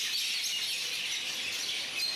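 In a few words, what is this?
myna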